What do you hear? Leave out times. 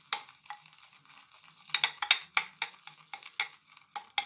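Shaving brush swirling and whipping soap into lather in a lathering bowl: irregular wet swishing and clicking of the bristles and handle against the bowl, while the lather is still thin after half a teaspoon of water.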